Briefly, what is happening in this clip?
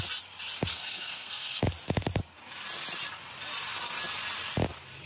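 Clanking and scraping of heavy hand tools on a steel truck-chassis channel as a screw clamp is worked.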